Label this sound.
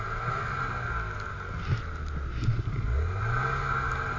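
snowmobile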